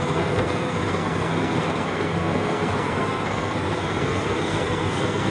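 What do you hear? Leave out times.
Diesel engines of motor scrapers running steadily under load while the scrapers cut and load earth: a continuous heavy engine noise with no breaks.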